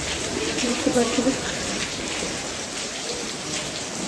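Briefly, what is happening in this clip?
Steady rain falling on roofs and trees.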